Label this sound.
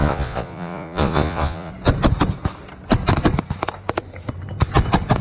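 gunfire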